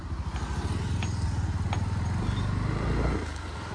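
Motorcycle engine running under way, a steady low throb of firing pulses that dips briefly near the end. A few faint clicks sound in the first half.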